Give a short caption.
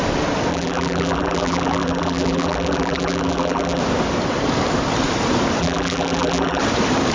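Steady rushing of a small, fast-flowing river running over rocks close by.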